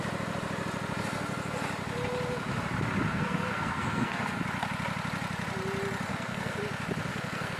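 Small engine of a riding garden machine running steadily under load as it hauls a load of wood chips.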